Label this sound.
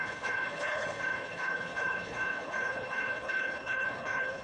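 crossing bell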